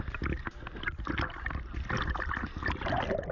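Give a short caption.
River water splashing and gurgling around a camera that is moving through the water's surface, with a swimmer churning the water close by. The sound is loud and jumbled.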